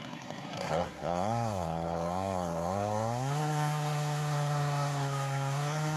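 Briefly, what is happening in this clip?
Small 50cc Husqvarna 445 two-stroke chainsaw with a ripping chain, milling lumber along a log.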